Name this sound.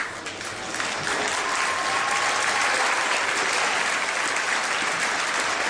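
crowd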